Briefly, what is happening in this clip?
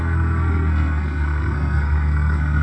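Electric motor and propeller of a Skywalker model plane whining under throttle.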